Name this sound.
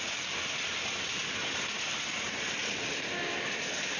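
passenger train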